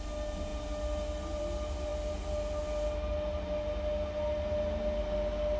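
Electric train running: a steady humming tone over a low rumble of the cars.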